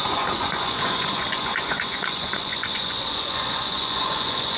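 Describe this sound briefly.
Steady high-pitched insect chirring throughout.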